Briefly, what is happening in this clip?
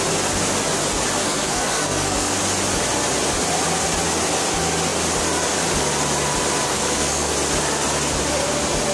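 Steady rush of water from a fast-flowing stream and waterfall.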